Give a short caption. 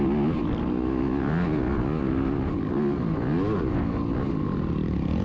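Dirt bike engine heard on board during a race, revving up and down again and again as the rider works the throttle and shifts, with no let-up.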